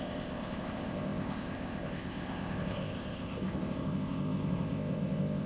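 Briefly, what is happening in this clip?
Vanguard V-twin engine of a Bobcat 371 skid steer running at a steady speed as the machine drives, heard loud and close from the operator's seat.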